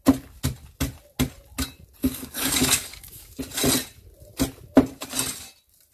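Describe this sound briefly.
Shovel blade chopping and scraping crusted ice and snow off a concrete slab.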